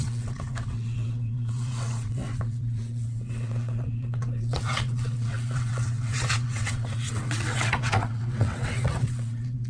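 Paper pages of a picture book rustling and being turned by hand, with a few light handling clicks, over a steady low hum.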